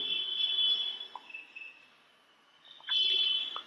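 High-pitched steady whine of an ultrasonic endodontic tip activating irrigant in a root canal, in two stretches: about two seconds, then a shorter spell near the end.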